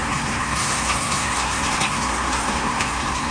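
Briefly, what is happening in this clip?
Marinated, flour-coated chicken pieces going into hot oil and deep-frying.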